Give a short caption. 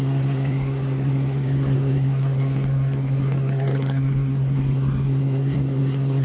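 Helicopter in flight, heard from inside the cabin: a loud, steady low drone from the engine and rotors, with a few fainter steady tones above it.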